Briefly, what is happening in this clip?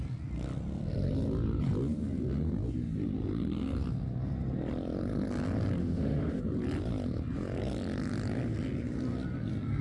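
Motocross dirt bikes racing on a dirt track, several engines running at once and revving up and down as the riders work through the course.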